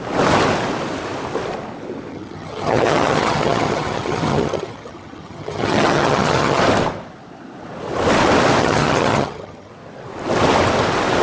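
Water splashing into a shallow tub of water in repeated surges, about five in all, each lasting a second or so, with quieter gaps between them.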